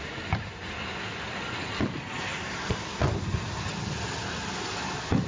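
Aerial fireworks bursting overhead, about half a dozen bangs spread irregularly, over a steady hiss.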